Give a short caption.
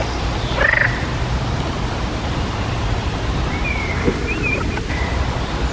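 Frogs calling from the reedy pond.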